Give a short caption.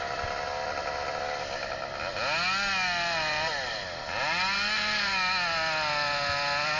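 A steady engine hum.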